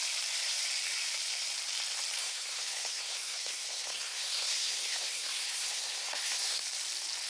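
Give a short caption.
Rat meat sizzling steadily in hot oil in a frying pan, with occasional small clicks as the pieces are turned with chopsticks.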